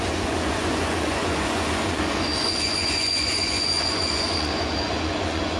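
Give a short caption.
Passenger coaches rolling slowly past during shunting.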